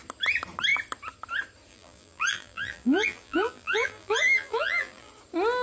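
Young puppy whimpering and yelping: a string of short, high-pitched cries that each rise in pitch, coming about two or three a second, then a longer drawn-out whine near the end.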